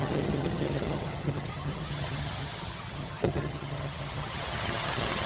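Aerial firework shells bursting: a loud boom with a rumble trailing after it, and a smaller bang about three seconds in. A hiss swells near the end.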